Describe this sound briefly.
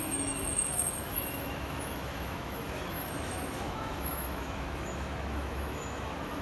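Steady ambience of a busy Skytrain station platform: a low, even rumble with a faint hubbub of voices.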